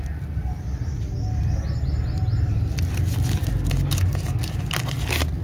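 A plastic lollipop wrapper crinkling and tearing as it is twisted and peeled off by hand, the crackles coming in the middle and latter part, over a steady low rumble.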